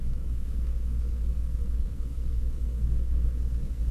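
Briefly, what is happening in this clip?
Steady low rumble with a faint hum over it, unchanging throughout.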